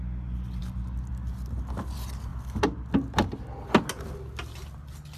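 Door of a Land Rover Series IIA station wagon being handled and opened: a quick cluster of sharp metallic clicks and knocks about three to four seconds in. Under it runs a low steady hum that fades toward the end.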